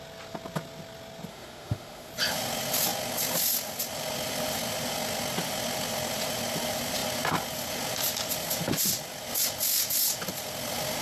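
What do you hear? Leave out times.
Sheet-metal cover and screws of an electrosurgical unit being handled and fitted back on: scattered clicks, knocks and rattles of metal.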